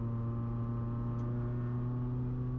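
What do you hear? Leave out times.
Toyota 4A-GE 20-valve 1.6-litre naturally aspirated inline-four in an AE101 Corolla, heard from inside the cabin under hard acceleration.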